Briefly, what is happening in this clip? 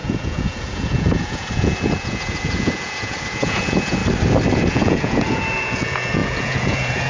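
Engine and propeller of a large radio-controlled model autogyro in flight, a steady whine whose pitch shifts as it flies past.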